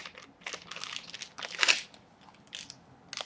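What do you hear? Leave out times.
Small clear plastic jewelry bag crinkling as it is handled and opened, in irregular rustles.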